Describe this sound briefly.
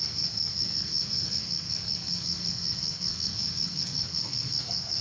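Insects, crickets or cicadas, keep up a steady, high-pitched trill with a fast, even pulse, over a faint low hum.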